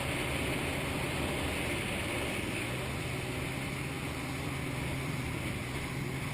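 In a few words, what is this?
jet ski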